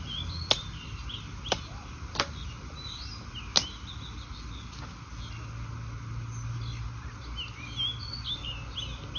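Machete chopping bamboo shoots: five sharp chops over about four seconds, unevenly spaced. Small birds chirp throughout and grow busier in the second half.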